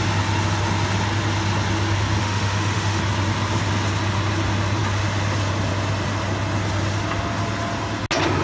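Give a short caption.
Komatsu PC200 hydraulic excavator's diesel engine running steadily under digging load.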